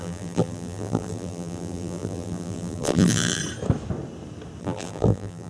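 A single shot from a Swiss K-31 rifle firing GP11 military ammunition: one sharp crack about three seconds in, with a short echoing tail. A few faint clicks and knocks sound around it.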